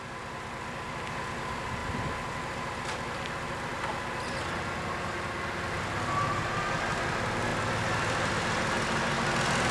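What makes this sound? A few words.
diesel railcar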